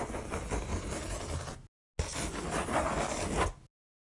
Sound effects > Objects / House appliances
Pencil scribbles/draws/writes/strokes fast.